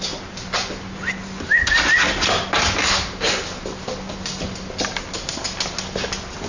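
Chocolate Labrador puppy letting out three or four short, high whimpers about one and a half seconds in, among light clicks and scuffs of claws on a hardwood floor.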